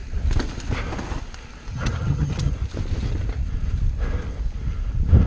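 Mountain bike descending a rough dirt trail at speed: tyres rumbling over the dirt and the bike rattling and knocking over bumps, with a heavy jolt near the end.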